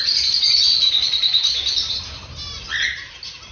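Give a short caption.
A mixed flock of captive cage birds, finches and cockatiels among them, chirping and calling in overlapping bursts. Some calls are short high chirps and others are longer whistled calls.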